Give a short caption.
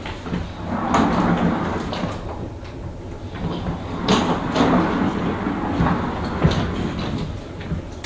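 Someone coming into a hotel room with a wheeled suitcase: door and handling knocks and rustles.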